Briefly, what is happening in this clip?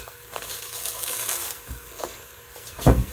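Utility knife cutting through foam padding (quarter-inch headliner foam) on a plywood door panel: repeated soft scratchy rubbing and tearing strokes, with a few sharp knocks against the board.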